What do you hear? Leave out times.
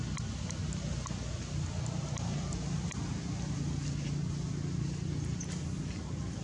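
Steady low outdoor background rumble, with a handful of short sharp clicks scattered through it.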